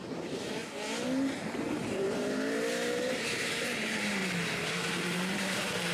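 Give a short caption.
Opel Ascona 400 rally car's four-cylinder engine revving hard and growing louder as the car approaches.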